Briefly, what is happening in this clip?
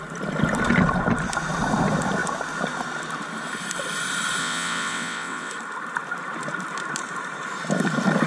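Scuba diver breathing through a regulator underwater.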